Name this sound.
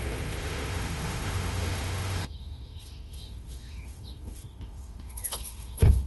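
car door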